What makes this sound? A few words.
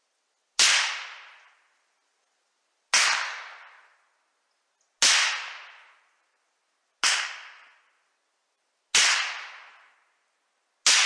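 rifle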